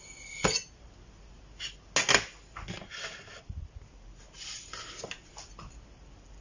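A metal cake server clinking and scraping against a ceramic plate, then the plate knocked and shifted on the countertop: a handful of sharp clinks and knocks, the loudest about a second and a half and two seconds in.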